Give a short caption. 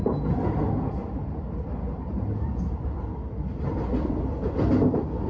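Rapid Marine Liner electric train heard from inside a carriage while running: a steady low rumble from wheels and motors.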